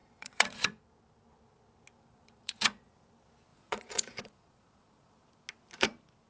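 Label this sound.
flash drive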